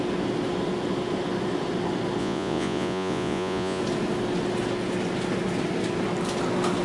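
Steady hum and rumble inside a passenger train car, with a steady low tone running through it and a few faint clicks. A high hiss comes in just before the end.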